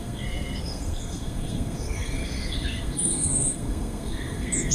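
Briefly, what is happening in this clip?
Small birds chirping and twittering in scattered clusters of quick high calls, with short lulls between them.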